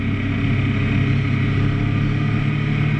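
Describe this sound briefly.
Kawasaki Ninja 650R's parallel-twin engine running at low, fairly steady revs as the bike cruises slowly, its note rising and falling slightly with the throttle.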